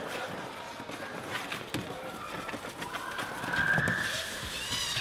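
Indoor play-area hubbub: children's voices and shouts echoing in a large hall, with scattered knocks. A wavering high-pitched sound starts near the end.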